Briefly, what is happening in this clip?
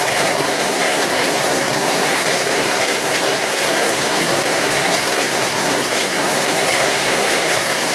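Potatoes and carrots frying in hot olive oil in a pan: a steady, dense sizzle and crackle.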